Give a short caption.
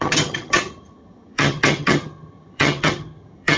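Hammer blows on a galvanized steel Unistrut channel frame, knocking the pieces together.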